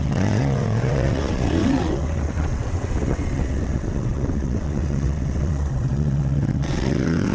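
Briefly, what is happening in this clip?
Parallel-twin adventure motorcycle engine working hard off-road, revving up and easing off again and again as the bike climbs and turns on rough ground.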